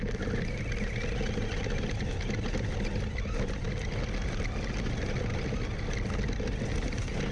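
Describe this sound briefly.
Traxxas Stampede RC monster truck driving over loose gravel, heard from a camera on the truck: a steady crunching rattle of tyres and stones, with the electric motor's whine wavering in pitch underneath.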